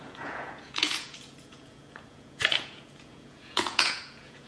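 Sharp clicks and knocks of small plastic food containers holding hardened homemade cornstarch being handled, with a soft rustle before them. There are four knocks: one about a second in, one near the middle, and two close together near the end.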